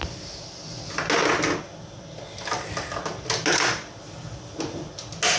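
Plastic Duplo bricks being handled and pressed together: two quick clicks at the start, then short clattering rattles about a second in, near four seconds and near the end.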